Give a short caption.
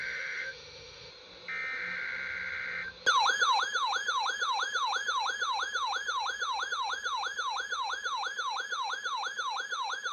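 NOAA Weather Radio SAME header data bursts.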